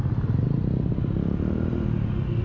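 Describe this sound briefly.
Street traffic, mostly motorbikes, heard from a moving bicycle, with a steady low rumble of wind on the microphone.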